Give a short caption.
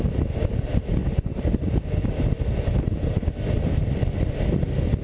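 Loud, steady wind rumble buffeting an action camera's microphone on a tank-mounted suction mount while riding a BMW K1600GTL, with the bike's inline-six engine and road noise running underneath.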